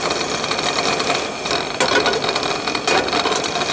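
Primus Firehole 100 propane camp stove burner running with a steady hiss under a frying pan of oil heated to smoking, with two sharp clicks about two and three seconds in.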